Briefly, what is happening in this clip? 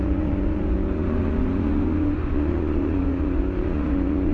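Sport motorcycle engine running at highway speed under wind rush.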